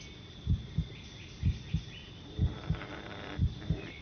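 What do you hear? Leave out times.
A recorded heartbeat: a steady, even run of low thumps that carries on throughout.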